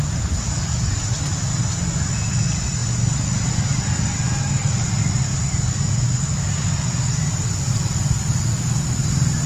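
Steady low rumble with a constant thin high-pitched whine above it, unchanging throughout; no distinct calls stand out.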